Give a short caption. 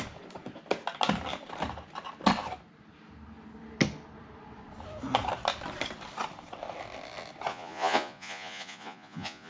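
Cardboard and plastic packaging being handled: irregular clicks, taps and crinkles as a box insert is pulled out and emptied, with a few sharper knocks.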